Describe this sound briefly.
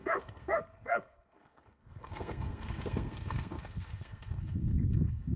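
A dog barking in quick bursts of about three short, high yaps, several times over.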